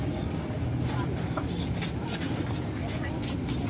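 Busy outdoor night-market ambience: indistinct chatter of many people over a steady low rumble, with a few short clicks and clinks.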